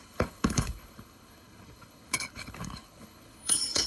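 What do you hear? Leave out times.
Hammer tapping a steel pry bar to drive it under asphalt shingle tabs, breaking the shingles' adhesive seal strip.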